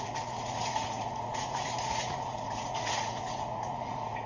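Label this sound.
paper wrapper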